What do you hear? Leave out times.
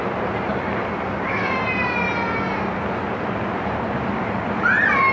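Steady outdoor background noise with three animal calls, each falling in pitch.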